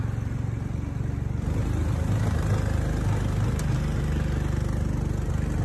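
Honda 5 hp single-cylinder four-stroke small engine powering a golf cart, running steadily at one speed with its throttle not hooked up.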